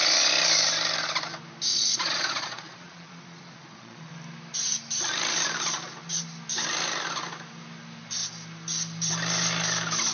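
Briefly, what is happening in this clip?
Airless paint sprayer at work: the pump unit hums steadily while the spray gun hisses in long bursts, stopping and starting many times as the trigger is released and pulled.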